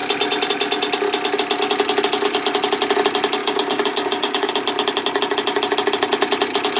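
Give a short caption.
1984 Yamaha YZ80's single-cylinder two-stroke engine running steadily, with a fast, even run of firing pulses.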